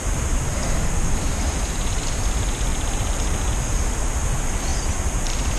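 Wind buffeting the microphone: a steady low rumble with a hiss over it, swelling briefly about a second in.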